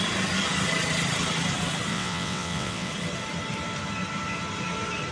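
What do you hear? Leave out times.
Steady road noise heard from a moving vehicle: engine hum and passing traffic.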